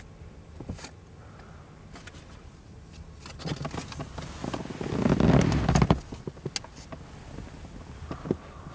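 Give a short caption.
Rustling and handling noises with scattered clicks.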